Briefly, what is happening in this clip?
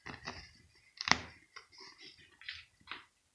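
A cat rustling and scratching in a plush fabric cat bed, its claws and body rubbing the fabric in irregular short scrapes.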